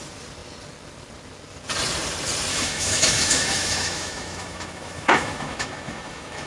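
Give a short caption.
Lid coming off a steaming pan of boiling ramen.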